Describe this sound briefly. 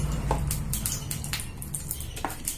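Metal spoon stirring thick batter in a steel bowl, with scattered light clicks and scrapes of the spoon against the bowl.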